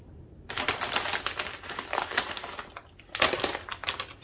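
Plastic bag of shredded pepper jack cheese crinkling as it is shaken out over a mixing bowl: a rapid crackling that starts after a brief quiet moment and pauses briefly past the middle.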